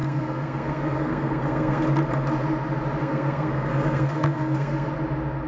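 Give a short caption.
A resonant drone from a sound installation of suspended large plastic water jugs: a steady low hum made of several held tones over a soft hiss, with a few faint clicks.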